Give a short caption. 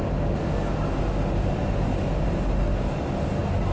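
A steady low rumble.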